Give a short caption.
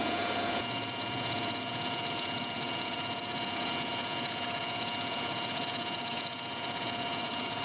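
Metal lathe running under a thread-cutting pass, its gear train giving a steady multi-tone whine.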